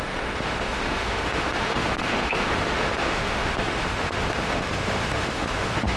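Hiss and crackle of an early-1930s film soundtrack: a steady hiss with scattered faint clicks and pops.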